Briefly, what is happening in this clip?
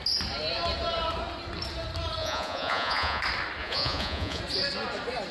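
Handball match on a hardwood sports-hall floor: the ball bouncing as it is dribbled, running footsteps and players' shouts, echoing in the large hall.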